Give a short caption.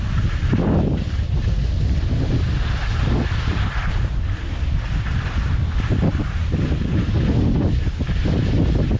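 Wind buffeting the microphone of a skier's camera while skiing downhill, heard as a steady low rumble.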